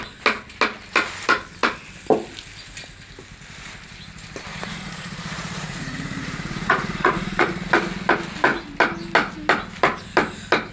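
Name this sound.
hammer and chisel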